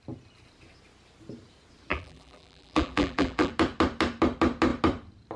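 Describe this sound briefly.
Brass-headed mallet knocking on a pine block held against a muzzleloading rifle's barrel, tapping the barrel down into its oil-swollen wooden stock.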